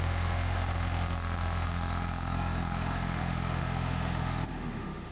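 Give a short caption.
Swaraj 843 XM tractor's three-cylinder diesel engine running steadily under load while pulling a harrow through hard soil.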